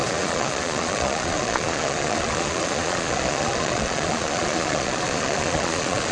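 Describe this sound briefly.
Small waterfall pouring down a rock face onto boulders close by: a loud, steady rush and splash of falling water.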